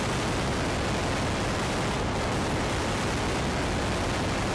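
Steady, very loud distorted noise clipped to full scale, the logo's audio blown out by the effects processing, with no tones or rhythm to make out.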